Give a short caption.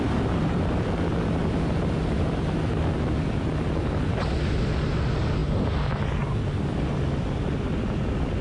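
Heavy wind rushing over the microphone of a riding motorcycle, with the BMW S1000RR's inline-four engine running underneath at steady cruising revs.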